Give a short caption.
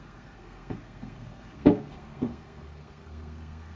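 Fake pumpkin decorations being set down and shifted on a wooden porch bench.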